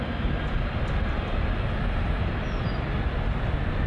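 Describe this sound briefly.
Four Pratt & Whitney F117 turbofans of a Royal Air Force Boeing C-17 Globemaster III at takeoff power as it starts its takeoff roll: a steady loud jet rumble with a thin high whine over it.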